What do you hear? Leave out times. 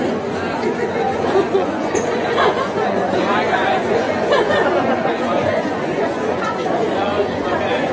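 Indistinct chatter of many voices filling a large hall, steady throughout.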